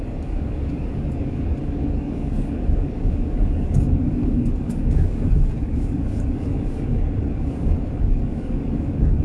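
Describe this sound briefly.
Car on the move.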